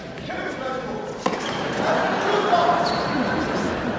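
A single sharp tennis ball impact, racket or court, about a third of the way in, ringing in a large hall over the spectators' continuous murmured chatter.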